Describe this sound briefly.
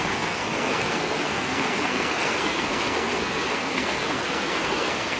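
Steady rushing of a muddy river in flood, its fast, high brown water churning past.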